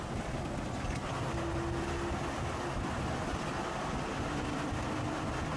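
Steady rumble of a coach's engine and tyre noise on the road, heard from inside the cabin while the bus drives at speed.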